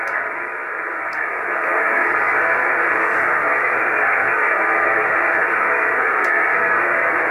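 Steady hiss of receiver static from a Yaesu FT-450D's loudspeaker on upper sideband, with no signal on the channel.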